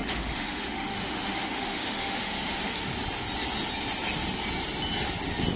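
Kartar 4000 combine harvester's diesel engine running steadily while the machine stands still.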